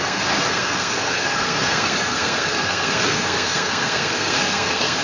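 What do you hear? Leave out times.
Steady factory machinery din, an even mechanical noise with a faint high whine held within it.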